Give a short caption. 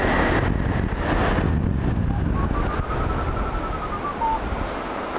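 Wind rushing over the camera microphone in fast paraglider flight at around 50–58 km/h. A flight variometer sounds faintly through it.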